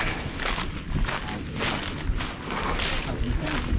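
Footsteps walking on a sandy desert trail, a steady pace of about two to three steps a second.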